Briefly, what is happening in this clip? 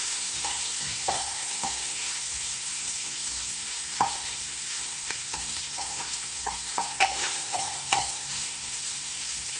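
Diced pancetta sizzling in oil in a nonstick frying pan, stirred with a wooden spoon that knocks and scrapes against the pan now and then.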